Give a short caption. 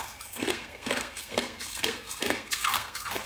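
Close-up crunching and chewing of hard ice: a steady run of sharp cracks and crunches as mouthfuls are bitten off and ground between the teeth.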